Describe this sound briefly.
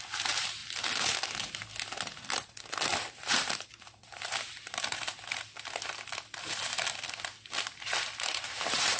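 Plastic crinkling and rustling with many sharp crackles: strips of small sealed plastic bags of round diamond-painting drills being handled and unfolded.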